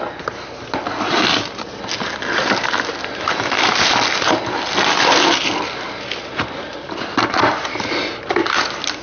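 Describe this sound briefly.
A sealed hockey card box being opened by hand and its foil card packs handled: irregular crinkling and crackling of plastic wrap and foil wrappers.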